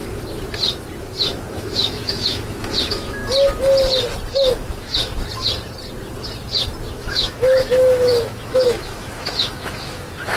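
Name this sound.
birds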